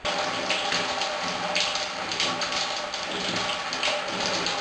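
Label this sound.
shower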